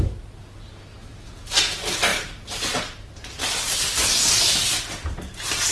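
Clear plastic wrap being peeled and pulled off a new computer case. There is a low knock at the start, then short crinkly rustles from about two seconds in, turning into a denser, continuous rustle from about three and a half seconds in.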